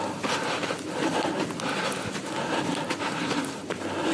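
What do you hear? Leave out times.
A runner's footsteps in fresh snow: a string of short, uneven crunches.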